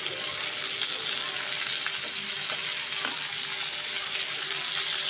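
Freshly added shredded cabbage sizzling steadily in hot oil in a kadai, with a few faint ticks.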